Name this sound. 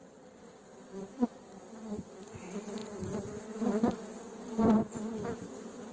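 honeybees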